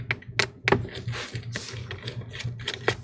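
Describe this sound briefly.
Irregular small clicks and taps of a precision Torx T5 screwdriver and fingers working on small screws and the thin metal parts inside a MacBook Air laptop, over a steady low hum.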